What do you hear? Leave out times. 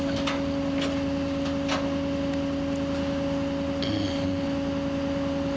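A flatbed tow truck running its bed hydraulics with a steady hum.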